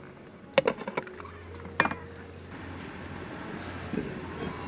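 Glass pot lid set onto a stainless steel soup pot, clinking sharply twice, followed by a steady low hum from the portable gas stove's burner under the pot.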